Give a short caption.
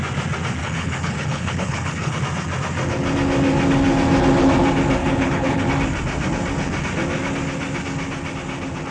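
Steam locomotive running.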